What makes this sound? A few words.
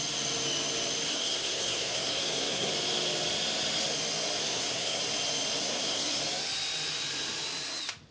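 power tool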